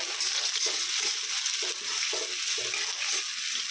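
Sliced onions sizzling in hot oil in a stainless steel wok, a steady hiss, while a spatula stirs them with repeated scraping strokes against the pan, a few a second.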